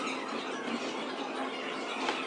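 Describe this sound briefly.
Steady room noise, an even hiss with a low hum under it, and a few soft clicks from fingers working a laptop keyboard and trackpad.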